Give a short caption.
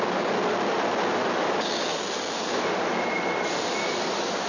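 SEPTA Silverliner IV electric commuter cars rolling slowly along the platform as the train pulls into the station, with a steady rumble of wheels on rail.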